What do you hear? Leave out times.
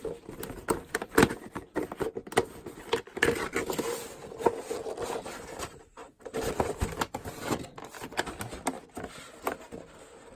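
A cardboard toy box being opened by hand: flaps and a paper insert scraping and rustling, with many irregular clicks and crinkles as the packaging and its clear plastic tray are handled.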